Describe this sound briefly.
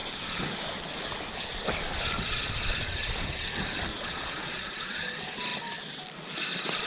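Wind buffeting the camera microphone and small waves washing against shoreline rocks.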